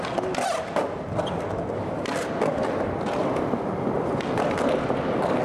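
Skateboard wheels rolling on smooth concrete transitions, a continuous rumble, with sharp knocks from the board about half a second in and again around two and a half seconds in.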